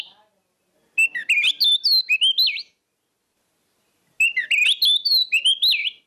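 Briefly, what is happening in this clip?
Orange-headed thrush (anis merah) singing insistently.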